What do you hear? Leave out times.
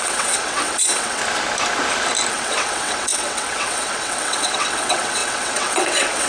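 Scattered light metallic clicks, clinks and scrapes of a small sheet-metal guard plate being handled and screwed onto the bandsaw's motor end.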